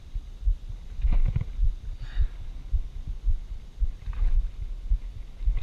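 Irregular dull low thumps and knocks, roughly one or two a second, from movement in and against an inflatable kayak, with a few brief higher rustles or hisses.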